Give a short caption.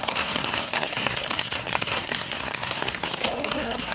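Many paintball markers firing across the field at once: a continuous dense crackle of rapid pops, with voices shouting now and then.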